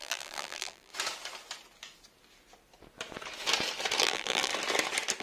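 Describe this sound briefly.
Kraft paper bag rustling and crinkling as it is handled and its contents pulled out.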